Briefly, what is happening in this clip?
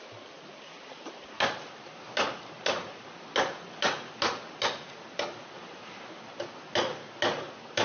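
A hand tool striking bamboo again and again.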